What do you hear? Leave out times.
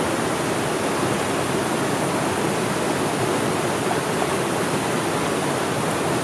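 Whitewater rushing and splashing over rocks in a small waterfall, a steady, unbroken rush of water.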